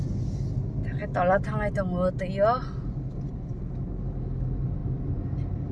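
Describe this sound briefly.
Steady low rumble of a car driving, heard from inside the cabin.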